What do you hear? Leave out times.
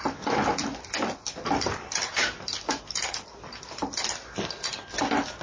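Climbing rope being hauled hand over hand through belay devices in quick, irregular strokes, with rope rustling, light metal clinks and short effortful breaths.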